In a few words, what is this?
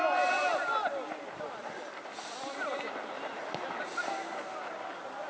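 shouting players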